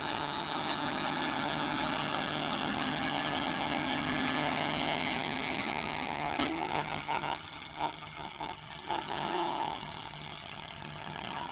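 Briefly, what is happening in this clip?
Massey Ferguson 375 tractor's diesel engine running under load as it pushes soil with its front blade, growing steadily louder as it comes closer.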